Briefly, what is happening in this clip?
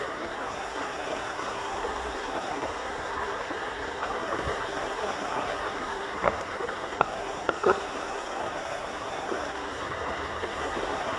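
Water rushing steadily along a water park slide, with a few short, sharp splashes or knocks.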